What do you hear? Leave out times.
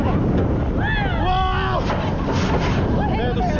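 Heavy wind rush on the microphone of a moving roller coaster, steady and loud throughout. Over it, riders let out repeated screams and whoops that rise and fall in pitch.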